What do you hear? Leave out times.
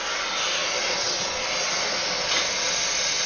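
Gas torch flame hissing steadily as it heats the steel around a seized broken bolt, to expand the metal and free the bolt.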